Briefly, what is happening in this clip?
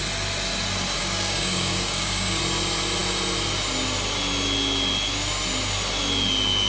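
Small drill press running steadily while a fine bit drills into a small threaded copper part; the motor's whine dips in pitch a few times as the bit bites under load.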